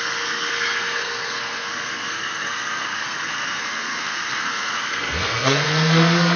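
Random orbital sander with a dust hose switched on near the end, its motor whine rising quickly to a steady pitch over a steady rushing noise.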